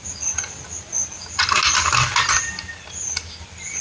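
A screwdriver working a terminal screw on an electrical socket while a wire is fastened under it: a quick run of small metal clicks and scrapes about one and a half seconds in, lasting about a second. Faint high chirping, like crickets, runs behind it.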